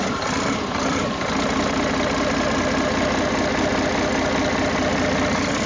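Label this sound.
diesel engine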